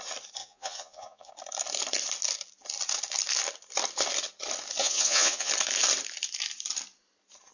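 Plastic shrink-wrap being torn and peeled off a DVD case by hand: a dense run of crackles and rips lasting about seven seconds, stopping shortly before the end.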